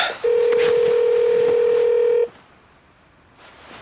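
Telephone line tone for a phone call: a single steady mid-pitched tone held for about two seconds, then cut off abruptly.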